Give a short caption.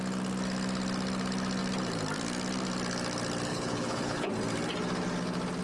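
Case CK530 tractor's engine running steadily.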